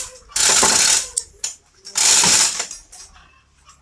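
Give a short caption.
Hand-operated chain hoist ratcheting in about six short bursts as it is worked, its pawl clicking and its chain rattling. The hoist is tensioning a chain that pulls a crash-dented inner front fender back into shape.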